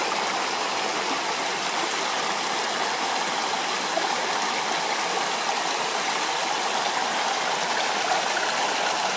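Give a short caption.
Steady, even rush of running water that does not change.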